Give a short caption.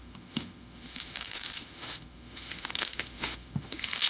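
Slime being squeezed and kneaded by hand, giving small scattered pops and clicks.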